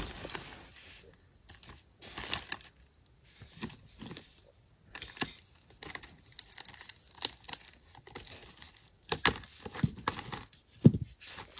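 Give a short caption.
Plastic shrink wrap being torn and peeled off a Blu-ray case, crinkling.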